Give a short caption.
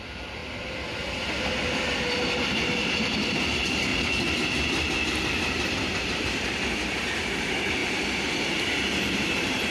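Freight train of coal hopper wagons hauled by a class 186 electric locomotive rolling past, loud and sustained.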